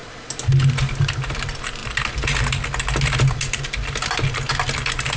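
Typing on a computer keyboard: a quick, uneven run of key clicks that starts about half a second in.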